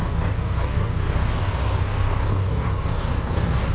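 Boat engine running steadily in reverse while backing down, a low even hum, with water churning along the hull and wind noise over it.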